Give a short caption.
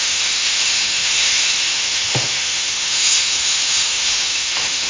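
Steaks searing in a hot cast-iron griddle pan with garlic, sizzling steadily.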